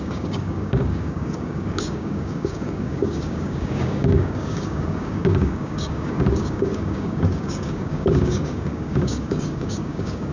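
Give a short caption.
Marker pen writing on a whiteboard: irregular taps and short scratchy strokes as a diagram is drawn, a few taps sharper than the rest.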